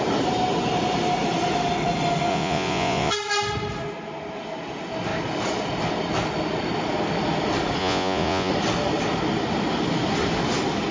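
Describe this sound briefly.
R188 subway train running past a station platform without stopping: a steady loud rumble and clatter of wheels on rail, with a faint whine that slowly slides in pitch.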